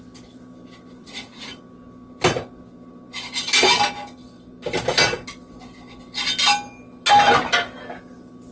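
Metal tortilla baking pans being handled: a sharp knock about two and a half seconds in, then five short bursts of clattering, with a brief ring in a couple of them and the last burst fainter.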